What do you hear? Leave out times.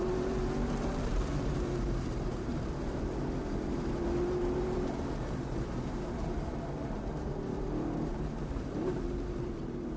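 Chevrolet Camaro SS 1LE's V8 heard from inside the cabin on a track lap. It runs hard at high speed under heavy wind and road noise.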